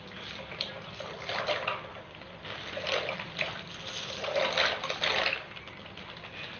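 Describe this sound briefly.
Liquid splashing and pouring in a stainless steel saucepan as pasta goes in.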